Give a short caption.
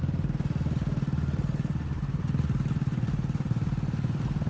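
Hero Splendor motorcycle's single-cylinder four-stroke engine running steadily while the bike is ridden, its exhaust pulsing evenly.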